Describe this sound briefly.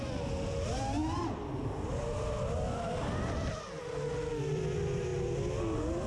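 FPV quadcopter's brushless motors and propellers whining, the pitch of several close tones sweeping up and down with the throttle over a low rushing rumble.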